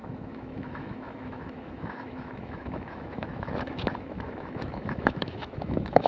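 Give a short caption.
Mountain bike rolling down a dirt trail: tyres crunching over the ground and the bike's parts rattling, with wind buffeting the microphone.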